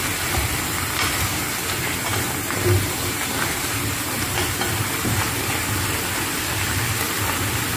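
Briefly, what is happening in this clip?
Chicken breast and carrot chunks sizzling in oil in a frying pan while a wooden spoon stirs them, knocking against the pan now and then.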